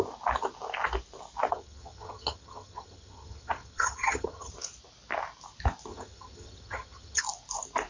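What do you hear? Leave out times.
Close-miked chewing of a mouthful of cream-filled kouign-amann pastry.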